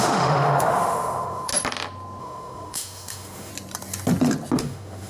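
A single shot from a Boberg XR9-S 9mm pistol, ringing on under a metal range roof. Light metallic clinks follow, then a few sharper metallic clacks about four seconds in.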